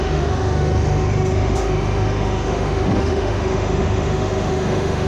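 Interior of an Alexander Dennis Enviro200 single-deck bus: its engine and ventilation run steadily, a low rumble with a constant tone held over it.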